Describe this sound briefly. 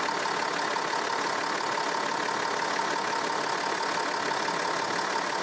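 Land Rover Discovery's 3-litre turbo diesel engine idling steadily, heard from beneath the vehicle while the transmission warms up for its fluid-level check.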